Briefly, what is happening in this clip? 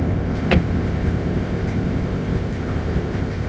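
Scania K280UB bus's 9.3-litre five-cylinder DC9 diesel engine running under way, a steady drone over low road and body rumble.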